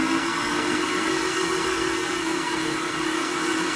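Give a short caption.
SuperFlow flowbench starting up and drawing air through a cylinder head port at 0.400-inch valve lift.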